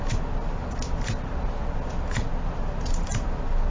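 Hard plastic card holders clicking against each other as cards in one-touch cases are moved from the front to the back of a stack: about six short, sharp clicks at irregular intervals.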